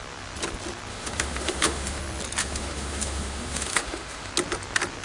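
Scattered sharp mechanical clicks over a steady hiss, with a low motor hum from about half a second in to about four seconds in.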